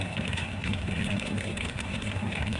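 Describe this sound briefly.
Semolina batter and oil sizzling on a hot non-stick tawa, a fine steady crackle over a constant low mechanical hum.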